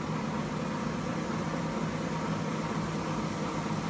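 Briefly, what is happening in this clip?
Tissue-roll and kitchen-towel converting machine running: a steady mechanical drone with a low hum and a faint higher tone.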